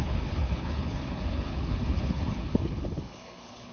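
Low rumble of a car heard from inside its cabin, with a few knocks, cutting off abruptly about three seconds in. A faint steady tone follows.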